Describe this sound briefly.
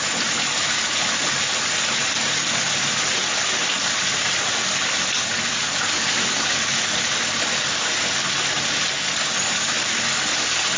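Steady rush of flowing water in an otter enclosure's pool.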